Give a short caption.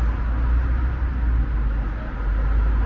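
Busy street ambience.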